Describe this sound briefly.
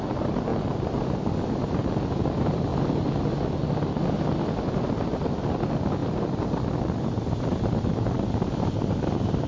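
A BMW K1300S inline-four motorcycle engine running under steady wind rush on the action camera's microphone, as the bike rides at road speed and slows.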